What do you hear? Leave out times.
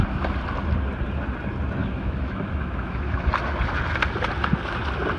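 Low steady rumble of a slow-trolling fishing boat, with wind on the microphone and water washing along the hull, while a catfish is played on rod and reel.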